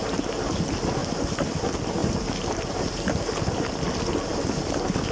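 LG dishwasher mid-wash, heard from inside the tub: water spraying and splashing over the dishes, with a steady low rumble from the machine.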